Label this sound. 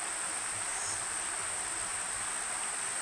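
insects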